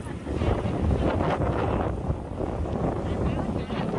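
Strong wind buffeting the microphone over rough sea, with waves breaking on a rocky shore.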